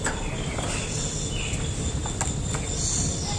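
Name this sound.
budgerigar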